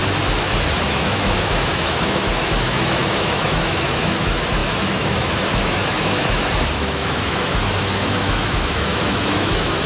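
Indoor waterfall: a steady, even rush of falling water that does not change.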